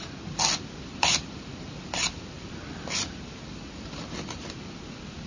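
Four short scratchy strokes of a hand nail file (100/180 grit) against the edge of a plastic press-on nail tip, with a few fainter ones between.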